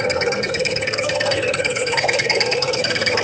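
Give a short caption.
A small boat's engine idling steadily, with an even, fast chugging pulse.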